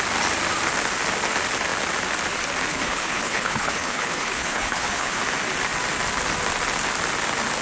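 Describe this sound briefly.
Steady heavy rain falling on wet roads and standing floodwater.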